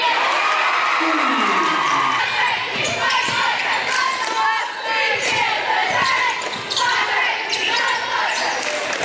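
Basketball game sound in a large gym: the ball bouncing on the court amid the steady chatter and shouts of a crowd. About half a second in, one voice calls out in a long falling tone.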